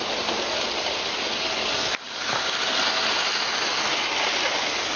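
Model train running on its track, a steady whirring hiss of the small electric motor and wheels on rail, with a brief break about two seconds in.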